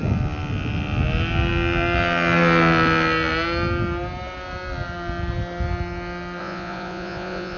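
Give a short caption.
Evo .36 two-stroke glow engine with an 11x4 propeller buzzing in flight on an RC plane, its pitch falling and rising several times as it throttles and passes.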